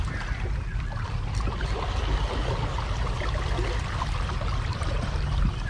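Small sea waves lapping and splashing against the rocks of a breakwater, a steady wash of water noise over a low rumble.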